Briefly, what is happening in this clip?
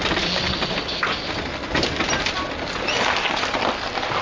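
Golf cart rolling over a rough gravel and stone lane: the tyres crunch on the loose surface with a dense, steady crackle broken by many small knocks and clatters.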